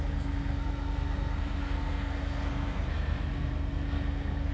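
Heavy machinery's engine running steadily during the bridge lift, a constant low pulsing rumble with an even hum above it.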